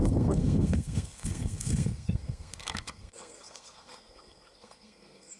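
Rustling, rumbling and knocking of close handling and movement at the microphone for about three and a half seconds, then it cuts off suddenly to quiet outdoor ambience with a few faint, high bird chirps.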